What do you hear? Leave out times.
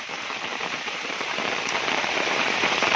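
Heavy rain pouring onto deep floodwater in a street, countless drops splashing on the water surface. A steady hiss that grows gradually louder.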